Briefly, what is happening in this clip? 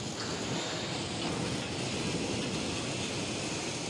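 Arc welding on a steel compactor body: a steady, loud crackling hiss that runs on without a break, over general factory noise.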